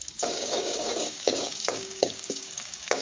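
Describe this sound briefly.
Chopped onions frying in hot coconut oil in an aluminium kadai: a light crackle.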